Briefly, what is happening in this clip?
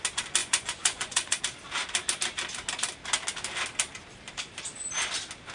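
Steel hex bolts and nuts clicking and clinking rapidly as hands work a star-shaped assembly of bolts set around a welded ring of nuts.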